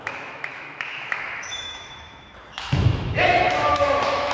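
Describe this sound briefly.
Celluloid-type table tennis ball clicking back and forth between rubber paddles and the table in quick rallies.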